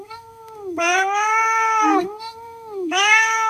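A cat meowing over and over in long, drawn-out calls of steady pitch, loud ones of about a second each alternating with softer, shorter meows between them.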